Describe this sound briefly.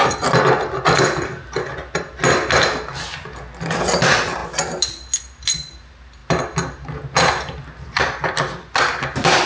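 Metal hose fittings and connectors clinking, tapping and rattling as they are handled and coupled onto a robot-arm pedestal stand, in irregular bursts.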